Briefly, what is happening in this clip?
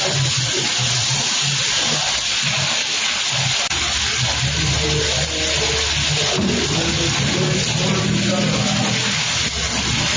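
Tempe and salted fish in chilli sauce sizzling with a steady hiss as they simmer in a small frying pan on a gas burner, stirred now and then with a silicone spatula. A low rumble runs underneath.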